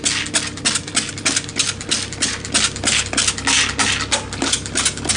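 Hand-pumped water spray bottle misting unbaked baguette dough before baking, the trigger worked in a rapid even series of short spritzes. The extra moisture stands in for steam in the oven.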